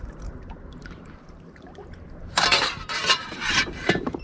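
Water splashing three or four times in quick succession just past the middle, at the side of a kayak where a lake trout is held by the tail in the water for release. Before the splashes there is only light lapping and small ticks.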